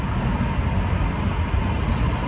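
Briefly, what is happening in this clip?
Steady low rumble of vehicle noise.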